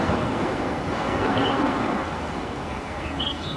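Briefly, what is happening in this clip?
Steady rushing outdoor noise of wind.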